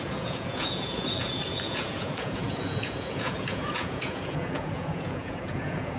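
Eating sounds: a fried puri torn by hand, scooped through curry and chewed, heard as scattered sharp clicks and soft crackles over a steady hiss.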